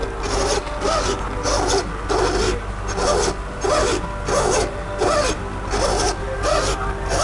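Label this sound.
servo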